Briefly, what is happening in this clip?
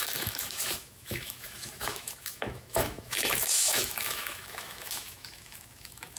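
Slime being kneaded and squeezed by hand: wet squishing with crackling, popping clicks in irregular bursts and short pauses between them.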